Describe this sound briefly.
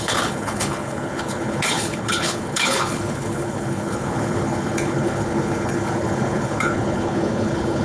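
Spinach (pocai) stir-frying in a hot pan, sizzling steadily while a utensil scrapes and clicks against the pan as it is tossed.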